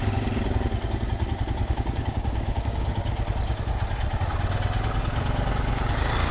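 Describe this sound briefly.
Royal Enfield Himalayan's single-cylinder engine running steadily under way, its fast low firing pulses continuous.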